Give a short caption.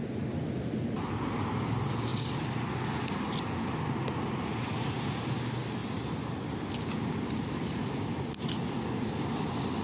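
Strong wind on the microphone and rough surf making a steady, loud rumble, with a few faint clicks from hands working bait.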